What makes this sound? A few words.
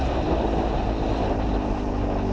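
motorcycle exhaust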